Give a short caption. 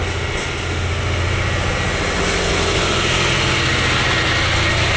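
E001 Train Suite Shikishima passing slowly under its own diesel power.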